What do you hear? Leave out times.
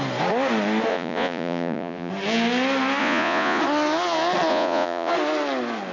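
Racing car engine revving hard through a cone slalom, its pitch climbing and dropping back over and over as the car accelerates and slows between the cones.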